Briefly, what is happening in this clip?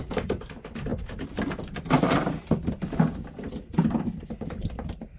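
Freshly caught mackerel flapping and slapping on a small boat's fibreglass deck.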